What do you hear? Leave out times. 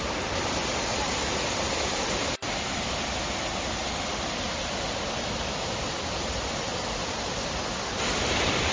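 Water of a mountain stream rushing steadily down small cascades over mossy boulders.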